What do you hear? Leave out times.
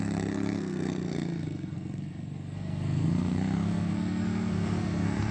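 Riding lawn mower engine running steadily as the mower spins donuts on dirt.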